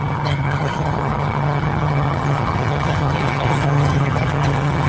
Soundscapes > Urban
A roofing crew scraping all the old shingles off of a roof.